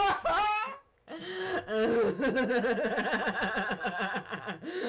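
Loud, hard human laughter: a high gliding squeal in the first second, then after a short break a long run of rapid ha-ha-ha pulses, about five a second.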